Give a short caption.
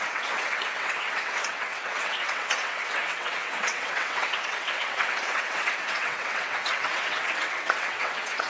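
Sustained applause from a large seated audience in a wood-panelled hall, steady throughout.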